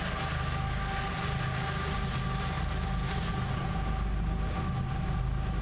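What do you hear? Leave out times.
Approaching freight train's lead diesel locomotives, CN 2887 and 3955.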